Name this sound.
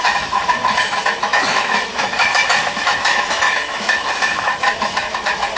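barbell plates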